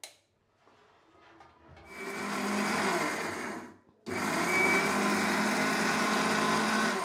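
Electric mixer grinder dry-grinding dried red chillies, garlic cloves and salt into chutney paste in a small steel jar. After a click it runs for about two seconds, stops briefly, then runs again for about three seconds.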